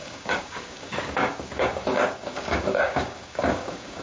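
Hand screwdriver turning a screw into the metal cover of an LED bathroom vanity light, with short metallic clicks and scrapes at about two a second.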